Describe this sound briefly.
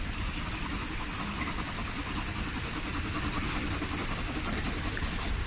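Felt-tip marker scribbling back and forth on paper as a shape is coloured in, a faint rapid scratching that stops briefly several times when the pen is lifted.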